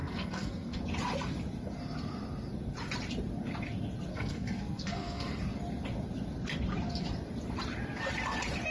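Muddy water sloshing and splashing as someone wades in it and sweeps a metal detector's coil through it.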